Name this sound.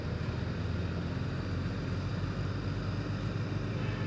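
motorcycle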